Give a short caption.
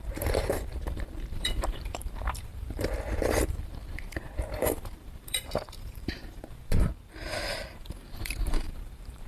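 Close-miked chewing and mouth smacking on beef meatball soup with rice vermicelli, with scattered clicks of a spoon and fork against the bowl. One sharp knock.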